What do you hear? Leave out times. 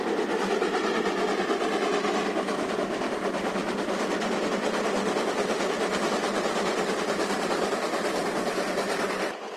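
Narrow-gauge BR 99 steam train running: a steady rail and running noise from the train.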